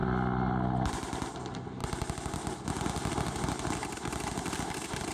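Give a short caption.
Mil Mi-8-family military transport helicopter flying low overhead: a steady turbine and rotor hum.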